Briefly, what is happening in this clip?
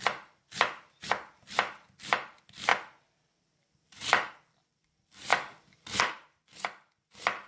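Large kitchen knife slicing a white onion on a wooden cutting board.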